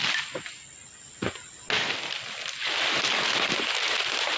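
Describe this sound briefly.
Dry oil palm fronds crackling and rustling as they are pulled at and pushed through.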